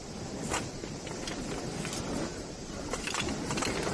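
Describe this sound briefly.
A dark fabric bag being handled by hand.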